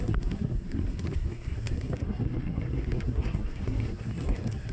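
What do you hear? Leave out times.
Mountain bike rolling fast down a dirt singletrack: a steady low rumble of tyres and wind buffeting the microphone, with scattered clicks and rattles from the bike over bumps.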